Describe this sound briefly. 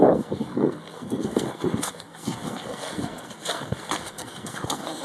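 Footsteps crunching through snow on a sidewalk: an irregular run of short crunches.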